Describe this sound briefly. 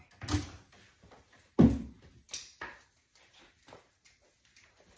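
Hands working wiring in an electrical breaker panel: rustling of cables and scattered knocks and clicks.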